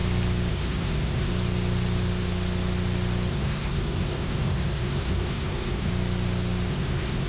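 Steady hiss and a low, even hum from VHS tape playback, with no other sound on the track.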